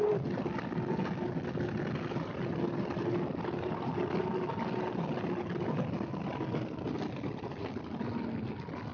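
Kawasaki ZX-6R's inline-four engine at high revs, its note rising and then cut short about half a second in as the throttle closes. A steady rush of wind noise follows over a lower, fainter engine note, easing off toward the end.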